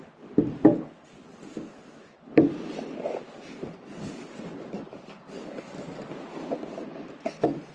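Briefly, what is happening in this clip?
Hands-on carpentry handling of wooden purlins and metal bar clamps: scattered knocks, clicks, rubbing of wood and small metallic jingles.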